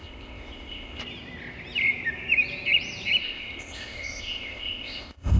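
Birds chirping and whistling, many short rising-and-falling calls that fade in and grow louder about one and a half seconds in. A little over four and a half seconds in they cut off abruptly and a loud low rumble takes over.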